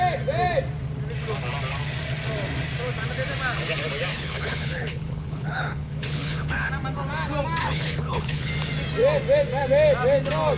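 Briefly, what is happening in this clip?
Off-road 4x4's engine running steadily at low revs.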